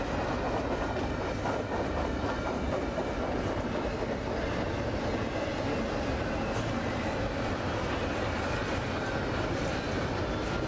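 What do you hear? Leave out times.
Double-stack intermodal container cars of a freight train rolling past: a steady, loud rumble of steel wheels on the rails with a clickety-clack from the wheels.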